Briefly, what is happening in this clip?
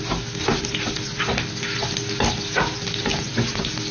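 Chorizo frying in oil in a nonstick pan, sizzling faintly, while a spatula chops and stirs it. Many sharp taps and scrapes of the spatula against the pan come throughout.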